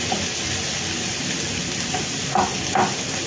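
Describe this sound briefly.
Chopped onion, tomato and green chilli sizzling in butter in a nonstick frying pan, stirred with a spatula. The spatula clicks against the pan now and then.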